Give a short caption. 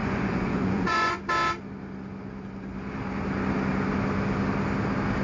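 Steady engine and road drone heard from inside a large vehicle's cabin at highway speed.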